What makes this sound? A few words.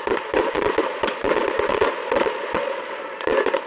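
fireworks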